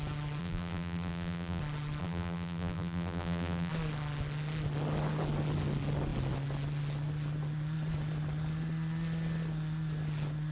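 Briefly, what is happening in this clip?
Multirotor drone's LD Power MT4010 475KV electric motors and 13-inch carbon propellers humming steadily from the onboard camera. The pitch eases up and down slightly as the drone holds its hover.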